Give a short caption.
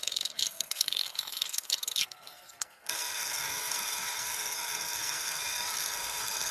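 Sandpaper and a scrub brush rubbing on cast-metal drill press parts, in irregular scratchy strokes.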